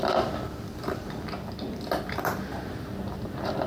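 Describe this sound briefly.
Flame point Siamese cat eating from a plastic bowl.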